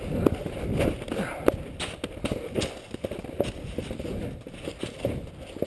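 Snowboard sliding and scraping over spring snow, with irregular knocks and crackles as the board chatters over the rutted surface.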